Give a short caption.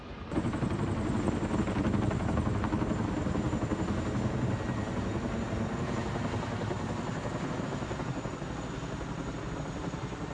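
Military helicopters flying over.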